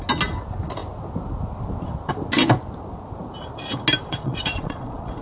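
Irregular small metal clinks and clicks of screws, bolts and lock nuts being handled and fitted through the spreader's steel handle tubes, the loudest clink about two and a half seconds in.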